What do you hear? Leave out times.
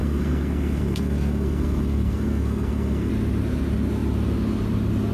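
Steady low mechanical hum.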